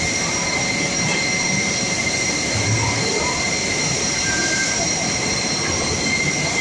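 Steady factory-floor machinery noise, an even hiss with a constant high-pitched whine running through it.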